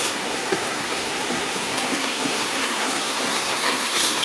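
Steady rush of running water from a small waterfall pouring down a rock face and a shallow rocky brook. The sound cuts off abruptly near the end.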